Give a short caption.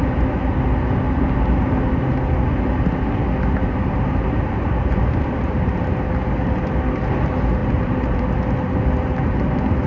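Steady running noise heard from inside a moving electric train: a constant rumble of wheels on rails with a faint motor hum.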